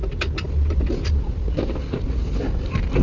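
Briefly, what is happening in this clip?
Scattered light clicks, taps and rustles of hand work at a van's front wheel as the wheel comes off, over a faint low rumble.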